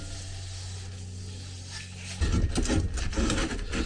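Greased steel exhaust pipe being forced into the sleeve of an intermediate silencer section: metal rubbing and scraping in short, uneven strokes. It starts a little over two seconds in, after a quiet stretch with a faint low hum.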